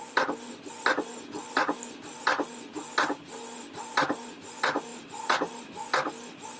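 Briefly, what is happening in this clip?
Printer printing: a couple of small clicks.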